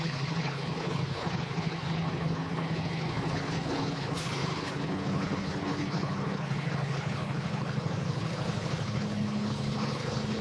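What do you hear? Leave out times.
Class 70 diesel-electric locomotive's GE PowerHaul V16 engine running under power as it hauls a container train past.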